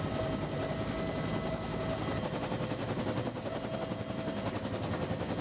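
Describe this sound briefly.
Bell UH-1B Huey helicopter heard from inside its cabin: the rapid chop of the main rotor blades under a steady whine from its Lycoming T53 turboshaft engine, running loud and even.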